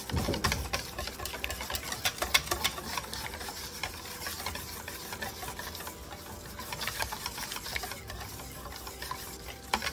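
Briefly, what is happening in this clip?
Wire whisk beating thin pandan crepe batter in a bowl.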